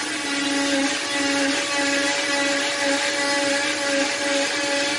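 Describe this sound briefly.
Electric oscillating cast saw running at high speed as it cuts through a fiberglass leg cast: a steady motor whine whose lowest tone keeps faltering as the blade presses into the cast. The cutting noise averages about 75 dB.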